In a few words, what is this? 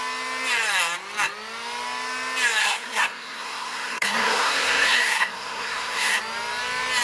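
electric planer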